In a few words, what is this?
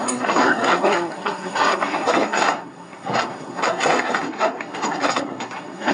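excavator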